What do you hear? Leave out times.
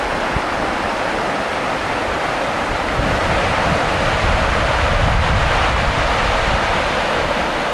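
Steady rush of flowing water, with wind buffeting the microphone as an uneven low rumble.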